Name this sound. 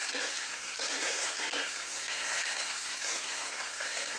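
rain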